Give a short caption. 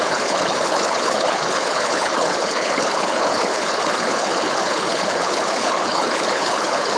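A stream babbling and splashing over rocks, a steady, unbroken rush of running water.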